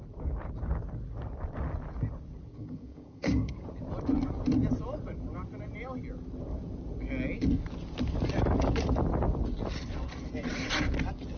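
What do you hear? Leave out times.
Roofing work on asphalt shingles.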